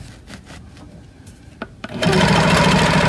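Handi Quilter longarm quilting machine starting to stitch about two seconds in: a rapid, even run of needle strokes over a steady motor hum. A few faint taps come before it.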